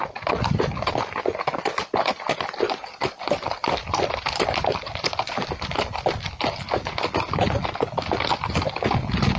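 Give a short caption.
Horses' hooves clip-clopping at a walk on a stony dirt track, a steady run of sharp knocks.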